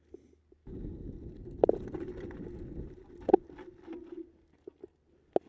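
Mountain bike rolling over a loose, rocky dirt trail: a low rumble for a few seconds with knocks and rattles, then a quick run of sharp knocks near the end.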